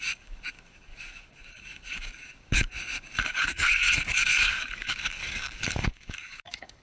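Rubbing, scraping and knocking of the camera being handled, right on its microphone. It starts with faint scratches and clicks, turns loud about two and a half seconds in, and cuts off suddenly about six seconds in.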